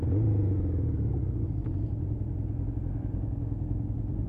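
Motorcycle engine running at low, steady revs under a rumble of wind and road noise on a helmet-mounted camera.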